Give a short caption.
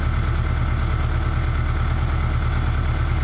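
An engine idling steadily.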